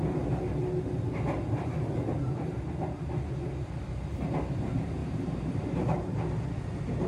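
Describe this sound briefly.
Executive-class passenger train coach running along the line: a steady rumble of the carriage, with the clickety-clack of wheels over the rail joints.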